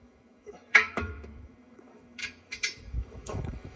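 A few sharp metallic clinks and knocks, the loudest about a second in and others near the middle and end, from lug nuts and a cordless impact wrench being handled at a combine's dual wheel.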